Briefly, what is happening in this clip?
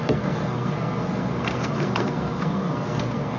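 Cotton swabs wet with isopropyl alcohol rubbing flux residue off a soldered chip on a circuit board: faint, scattered scratchy strokes over a steady background hum.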